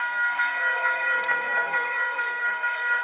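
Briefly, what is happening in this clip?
Railway crossing bell ringing steadily with a regular pulse.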